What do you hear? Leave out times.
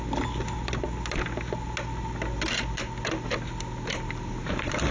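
Plastic toy tram (Dickie Toys City Liner) rattling and clicking irregularly over a faint steady hum.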